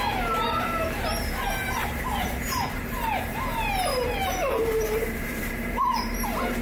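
Great Pyrenees puppies whimpering and whining, many short falling cries overlapping one another, with one sharper, louder yelp about five and a half seconds in.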